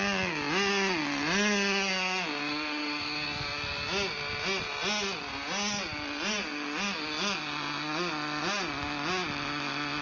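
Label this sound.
nitro engine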